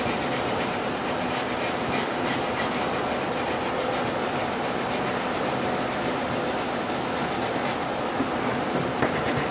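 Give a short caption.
Coloured pencil rubbing back and forth on paper in steady shading strokes.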